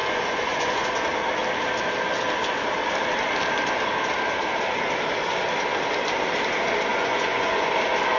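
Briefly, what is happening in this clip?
Model train locomotives rolling along the track with a steady running hum.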